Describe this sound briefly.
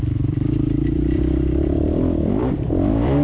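A 450 cc motocross bike's engine, heard on board, revving up and falling back again and again as it is ridden hard, with clattering knocks from the bike over rough ground.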